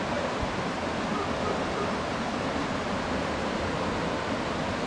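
Small waterfall cascading over rocks into a river pool: a steady rush of falling water.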